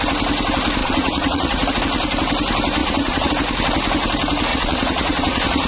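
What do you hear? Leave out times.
Engine of a mobile circular sawmill running steadily and belt-driving the saw blade as it cuts old coconut wood into planks.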